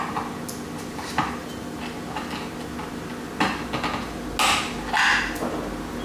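Small hard plastic clicks and taps as an SD card is tried in the slot of a USB combo card reader without going in. A few light clicks, then three sharper ones from about three and a half seconds in, the last two the loudest.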